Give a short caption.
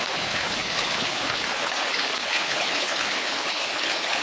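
Steady rain falling on floodwater.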